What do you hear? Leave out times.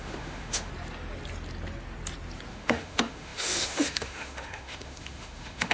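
Close-up eating sounds from someone working through a chopped-pepper fish head: sucking and slurping at the fish, with lip smacks and a handful of short sharp clicks, over a low steady hum.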